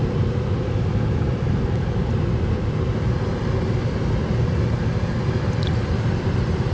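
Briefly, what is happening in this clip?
Steady rushing of fast-flowing river water, with wind buffeting the microphone.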